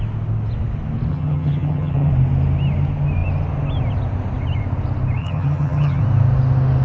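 An engine's steady low hum that grows louder about five seconds in, with short, high bird chirps every second or so over it.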